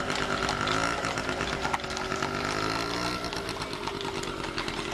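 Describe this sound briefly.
Horses' hooves clip-clopping on asphalt, many horses at once, as mounted riders and a horse-drawn carriage pass close by.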